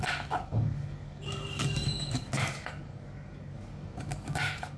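Kitchen knife slicing a peeled pear into thin pieces on a wooden chopping board, the blade striking the board in several sharp taps at irregular intervals.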